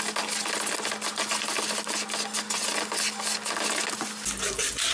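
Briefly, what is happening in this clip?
A spatula stirring and scraping batter in a stainless steel mixing bowl, with clinks and knocks of kitchen utensils over a steady low hum.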